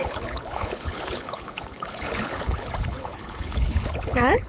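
Fast river current rushing and splashing around waist-deep waders, with low rumbling buffets in the second half. Near the end, one short rising shout from a person.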